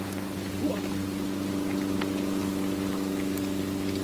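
A steady low mechanical hum with several pitched tones, like a motor running, and a few faint light ticks over it.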